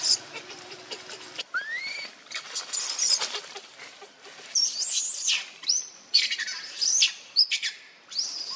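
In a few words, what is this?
baby monkey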